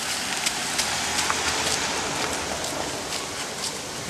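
A group of children walking past on a paved path: shuffling footsteps and small clicks over a steady outdoor din, with a low rumble swelling about a second in.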